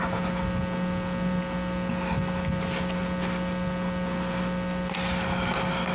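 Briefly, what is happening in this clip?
Steady electrical mains hum, with faint scattered ticks and rustles.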